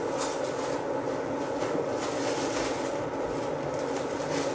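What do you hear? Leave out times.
Plastic cling film crinkling and rustling a few times as hands press crumbly shortcrust dough through it and gather the film around it, over a faint steady hiss.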